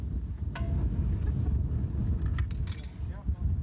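Wind buffeting the microphone, a heavy low rumble throughout, with a few brief sharp clicks about a second in and again near the three-second mark.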